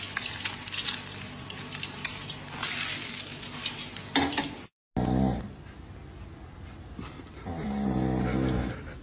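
An egg sizzling and crackling in hot oil in a frying pan. After a short break about five seconds in, a person makes low, guttural, pulsing vocal sounds in two bouts.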